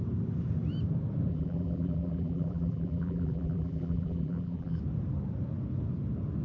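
Outdoor river ambience: a steady low rumble, with short, high, arching bird calls about half a second in and again about four and a half seconds in.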